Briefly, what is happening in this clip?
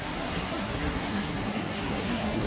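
Strong sea surf breaking and washing up a sandy beach in a steady rush, with wind buffeting the microphone.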